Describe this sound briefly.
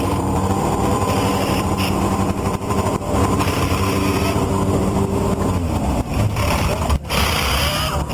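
Touring-car engines running steadily on the starting grid, their low engine note continuous.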